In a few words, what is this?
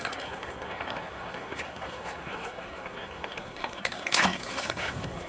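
plastic bottles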